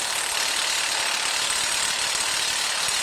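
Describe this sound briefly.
Milwaukee half-inch cordless impact wrench hammering continuously on the piston nut of a skid-steer lift-cylinder rod, running on a battery showing two bars.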